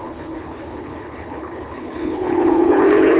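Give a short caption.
Steam whistle of Nickel Plate Road 765, a Lima-built 2-8-4 Berkshire steam locomotive, blowing a chord of several tones from across the valley.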